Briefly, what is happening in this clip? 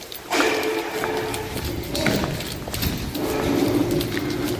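Footsteps on a hard concrete floor in a large hall, a run of short knocks.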